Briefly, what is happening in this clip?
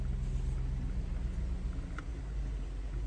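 Ford vehicle's engine and tyres running steadily on a dirt road, heard inside the cab as an even low drone.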